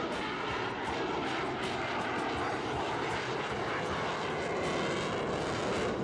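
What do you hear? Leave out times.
Twin turbofan engines of a CF-18 Hornet fighter jet roaring loudly and steadily during a slow, nose-high, high angle-of-attack pass.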